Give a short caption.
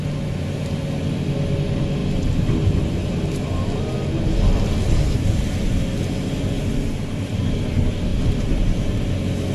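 Excavator's diesel engine running steadily with a low hum, heard from inside the cab, growing louder in stretches as the machine works its boom and bucket to dump sand into a dump truck.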